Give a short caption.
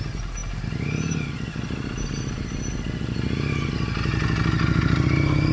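Learner motorcycle engine running during a slow cornering exercise.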